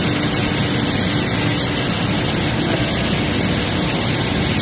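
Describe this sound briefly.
Steady machinery noise from a plastics pelletizing line: an even, loud hiss with a faint low hum underneath.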